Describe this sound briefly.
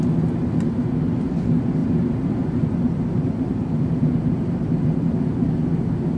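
Steady, even roar of cabin noise inside an Airbus A380 descending for landing: engine and airflow noise heard through the fuselage.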